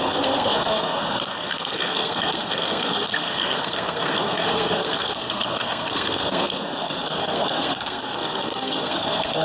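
LEGO Great Ball Contraption modules running: many small plastic balls clattering and rolling through Technic lifts and ramps, with the clicking of motor-driven gears, a dense even patter. One louder knock near the end.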